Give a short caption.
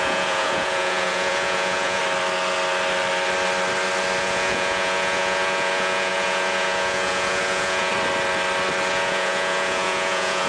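Snowmobile engine running under the rider as it travels over snow.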